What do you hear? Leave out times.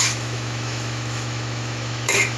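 Metal spoon stirring cooked rice in a metal pot, scraping and knocking against the pot's sides in about seven short sharp clinks.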